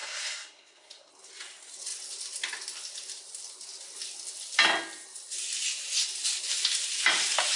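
Seasoned carne asada sizzling as it is tipped into a hot cast iron skillet on a gas burner, the frying hiss building steadily louder as more meat goes in. A sharp clink about five seconds in, and a brief low voice near the end.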